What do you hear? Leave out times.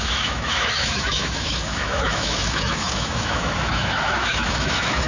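Pressure washer spraying water onto foam-covered car bodywork to rinse it off.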